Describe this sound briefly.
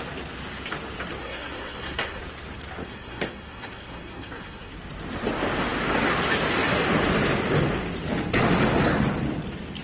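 A load of loose rock and stone sliding and tumbling in a rattling rush, with single stones knocking now and then.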